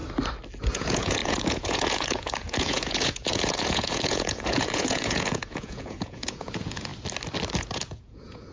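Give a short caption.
Thin clear plastic bag crinkling and rustling, being cut with scissors and pulled open by hand, with short snips and clicks.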